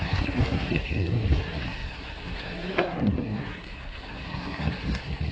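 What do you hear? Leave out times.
Mountain bike riding along a dirt trail: wind rushing over the camera microphone and tyres rolling on dirt, with frequent short knocks and rattles from the bike over bumps. The rush rises and falls with speed, dipping briefly a couple of times.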